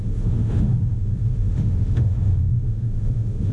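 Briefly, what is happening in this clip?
Steady low rumble of wind buffeting a boat-mounted camera's microphone offshore, with a few faint clicks.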